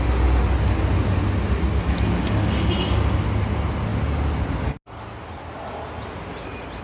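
Open-air background noise dominated by a heavy, fluttering low rumble of wind buffeting the microphone. After an abrupt cut about five seconds in it drops to a quieter outdoor ambience, with a light knock near the end.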